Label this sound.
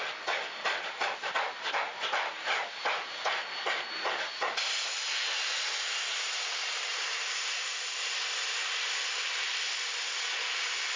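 steam locomotive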